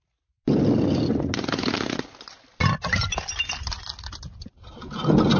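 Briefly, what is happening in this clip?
Objects smashing onto paving one after another.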